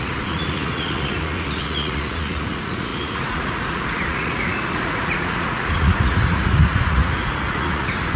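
Outdoor ambience: a steady background hiss with faint, short bird chirps scattered through it, and a few low thumps or rumbles about five and a half to seven seconds in.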